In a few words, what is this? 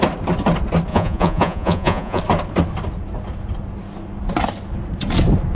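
concrete formwork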